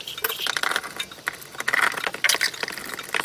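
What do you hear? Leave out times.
Hand work on a Honda VFR400R carburetor bank: a screwdriver and metal parts clicking, clinking and scraping, with a few short squeaks.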